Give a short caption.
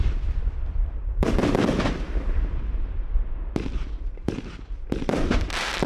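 A 68-shot compound fireworks cake firing: a rapid series of shots launching and bursting overhead as sharp bangs.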